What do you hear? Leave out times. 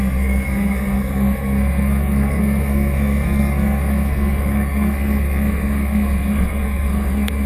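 Jet ski engine running at speed, a steady loud drone over rushing water and spray.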